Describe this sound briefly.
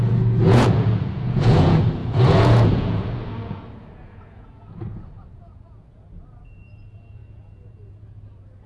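Monster truck engine revving hard in repeated bursts as the truck climbs and lurches over a ledge.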